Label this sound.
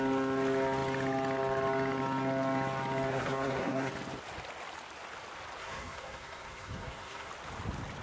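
ship horn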